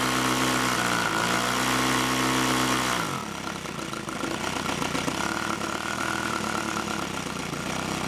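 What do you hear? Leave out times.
A 65 cc three-cylinder model five-stroke engine running, its centre cylinder working on the exhaust gas of the two outer ones. It runs steadily.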